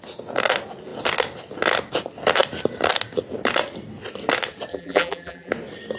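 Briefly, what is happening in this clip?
Raw long-grain basmati rice being chewed.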